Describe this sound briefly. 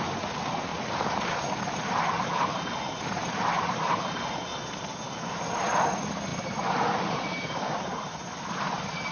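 Military transport helicopter hovering low: steady rotor and turbine noise with irregular rotor swells and a thin, steady high whine.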